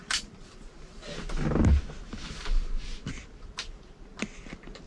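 Handling noises as a hunting rifle is picked up and shouldered in a small wooden deer blind: a sharp click just after the start, a low thump about two seconds in, then a few light knocks.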